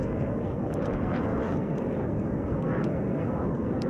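Steady low rumble of wind buffeting the microphone by open water, with one faint click near the end.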